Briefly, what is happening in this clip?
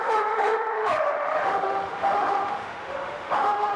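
Many dogs barking and yipping together almost without pause.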